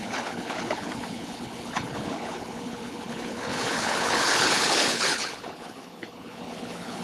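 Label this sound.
roller conveyor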